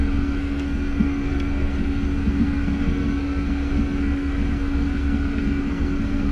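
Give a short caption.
Piper Cheyenne II's twin Pratt & Whitney PT6A-28 turboprops running at low taxi power, heard from inside the cockpit. It is a steady drone: one held hum over a low rumble.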